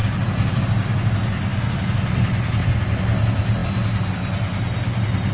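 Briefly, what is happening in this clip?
Miele Novo Duo washing machine on its final spin: a steady low hum from the spinning drum.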